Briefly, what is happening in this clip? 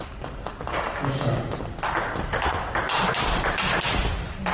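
Table tennis rally.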